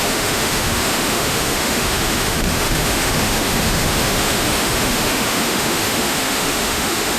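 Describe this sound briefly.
Small moorland waterfall on granite ledges: a steady, full rush of falling water.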